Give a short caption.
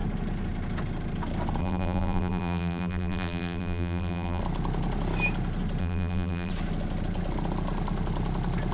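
Small outboard motor on a sailboat's stern running steadily at low throttle.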